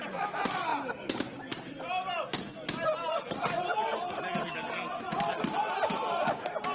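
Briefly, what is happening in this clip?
A rapid series of sharp smacks as blows land on a man's bare back, with a group of men shouting and cheering over them.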